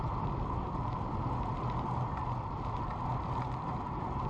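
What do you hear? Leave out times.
Steady rush of wind and road noise on an action camera's microphone on a road bike ridden at speed.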